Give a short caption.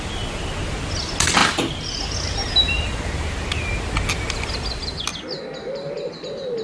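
Three air rifle shots, each a single sharp crack.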